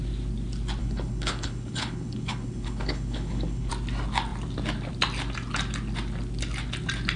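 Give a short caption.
Close-miked chewing of raw onion strips, with many small sharp mouth clicks and light crunches, over a steady low hum.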